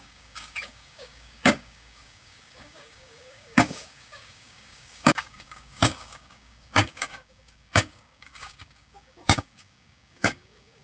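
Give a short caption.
A blade chopping on wood in sharp single strokes, unevenly spaced.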